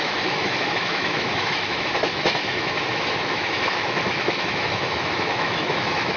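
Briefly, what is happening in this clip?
Passenger train running steadily, heard from inside a carriage: a dense rumble and rush of wheels on rails with occasional sharp clicks over rail joints.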